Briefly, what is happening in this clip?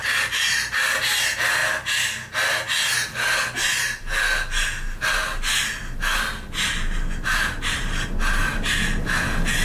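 A young woman breathing in rapid, panicked gasps, one hard breath after another.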